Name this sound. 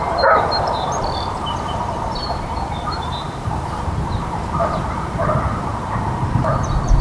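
birds, tableware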